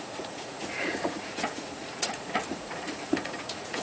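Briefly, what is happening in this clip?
Irregular light clicks and knocks of hands and tools working at a kitchen sink's drain pipe fittings under the sink.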